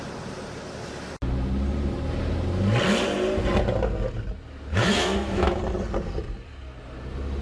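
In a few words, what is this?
car engine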